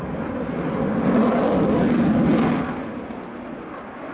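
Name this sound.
jet engine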